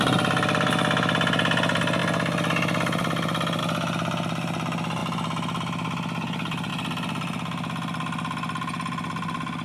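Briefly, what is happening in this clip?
Single-cylinder diesel engine of a two-wheel hand tractor running steadily under load as it pulls a moldboard plough through dry paddy soil.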